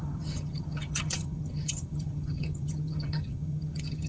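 A person eating thick, chewy fresh-cut noodles: quiet chewing with scattered short wet mouth clicks, over a steady low hum.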